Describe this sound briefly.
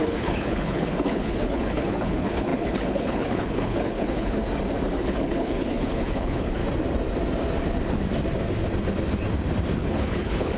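Freight train's hopper and tank cars rolling past close by: a steady rumble of steel wheels on the rails, with wheels clattering over rail joints.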